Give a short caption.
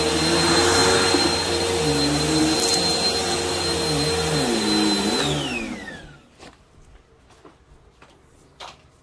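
Bissell upright vacuum running steadily over a shag rug.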